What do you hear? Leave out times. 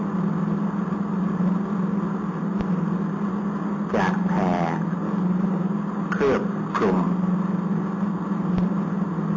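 A loud, steady low hum runs throughout, broken now and then by a few short bursts of a voice.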